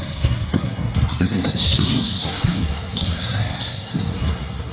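Basketball game on an indoor court: the ball bouncing, with short high squeaks and players' voices, echoing in a large hall.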